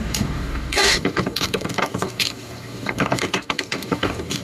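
Metal spoon and knife clinking and scraping against a bowl while stirring Greek yogurt with dried-persimmon jam: an irregular run of sharp clinks that starts about a second in.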